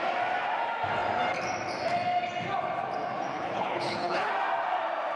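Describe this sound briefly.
Live game sound of a basketball game in a sports hall: a ball bouncing on the hardwood and players' and spectators' voices, echoing in the large hall.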